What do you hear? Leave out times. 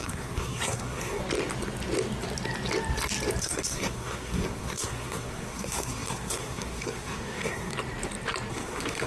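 Close-miked eating sounds: wet chewing and lip smacks mixed with sharp clicks and crackles of shrimp shell being picked and peeled by sauce-covered fingers. A faint steady low hum sits underneath.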